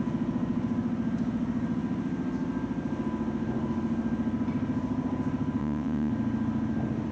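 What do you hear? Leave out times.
Vintage Otis freight traction elevator running: a steady, loud mechanical hum with a few sharp clicks.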